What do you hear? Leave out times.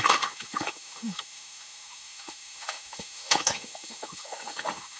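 Scattered handling noises: knocks and rustles.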